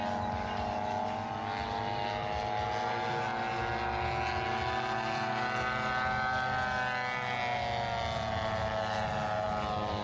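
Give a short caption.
Radio-controlled Ultimate aerobatic biplane's Desert Aircraft DA-85 gas engine and propeller running hard through aerobatics, its pitch slowly rising and falling as the throttle and the plane's distance change.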